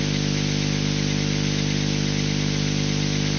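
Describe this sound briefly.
Steady low electrical hum under a faint hiss.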